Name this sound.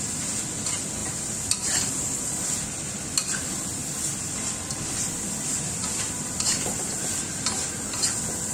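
frying food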